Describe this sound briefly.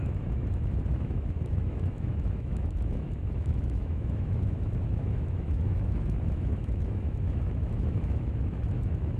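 Riding noise on a moving motorcycle.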